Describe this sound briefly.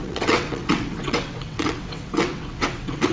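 Close-miked eating sounds of a soft, jelly-coated taro dessert with a cream filling: wet chewing, smacking and slurping clicks.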